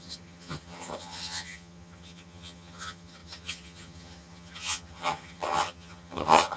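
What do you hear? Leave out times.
Scattered small snips, clicks and scrapes as the alignment string is cut and pulled out of a fiberglass rocket body tube.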